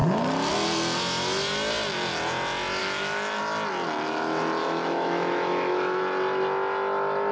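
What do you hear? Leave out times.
Modern Hemi V8 drag cars accelerating hard down the strip.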